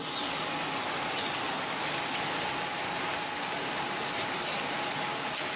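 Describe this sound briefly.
Steady, loud running noise of a PET bottled-water production line's machinery at its film shrink-wrapping packer, with a low hum and short hissing bursts several times.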